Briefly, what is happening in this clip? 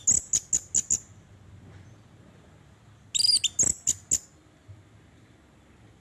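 Caged orange-headed thrush (anis merah) singing in three short bursts.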